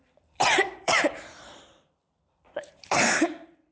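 A person coughing: two sharp coughs in quick succession about half a second in, then one longer cough about three seconds in.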